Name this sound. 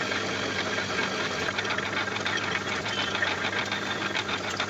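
lathe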